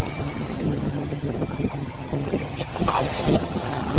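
Sea wind buffeting the microphone in irregular rumbling gusts, strongest about three seconds in, over beach surf.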